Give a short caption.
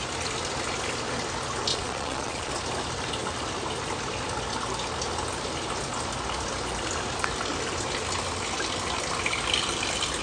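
Steady rain and runoff water trickling, with scattered sharp drip ticks.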